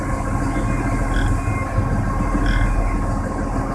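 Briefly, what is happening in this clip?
A scallop boat's diesel engine running steadily under load while the hull grinds and crunches through sea ice, heard from inside the wheelhouse.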